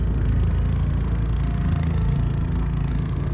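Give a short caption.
Snowblower engine running steadily as it is pushed through deep snow on a sidewalk.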